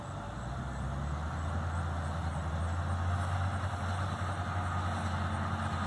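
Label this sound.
wheel loader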